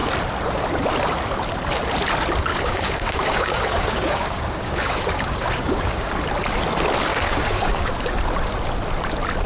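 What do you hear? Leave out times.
Water splashing and trickling against a small wooden boat as it moves through a lily-covered lake, with bare feet trailing in the water.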